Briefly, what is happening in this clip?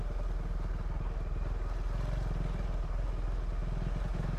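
KTM 390 Adventure's single-cylinder engine running as the bike is ridden.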